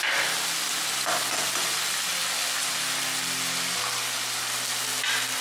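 Onion-tomato masala sizzling steadily in hot oil in a nonstick kadai, with a few sharp taps as eggs are cracked on the pan's rim and dropped in near the end.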